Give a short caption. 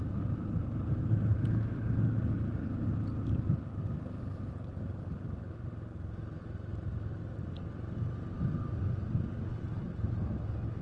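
Vehicle running along a road, heard from on board.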